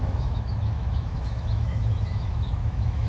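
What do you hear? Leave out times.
Outdoor park ambience: a steady low rumble with scattered short bird chirps above it.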